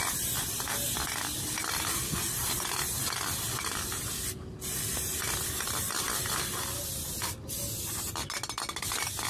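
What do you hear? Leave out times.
Aerosol spray-paint can hissing in long bursts with brief breaks as it paints a truck's steel wheel rim.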